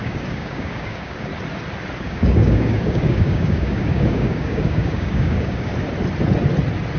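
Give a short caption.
Steady rain falling on plastic sheeting overhead.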